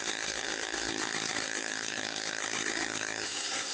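INGCO RH10508 1050-watt rotary hammer drilling into a concrete floor in combined drill-and-hammer mode, a loud, steady hammering grind. About three and a half seconds in, the sound drops to a quieter, steadier running note.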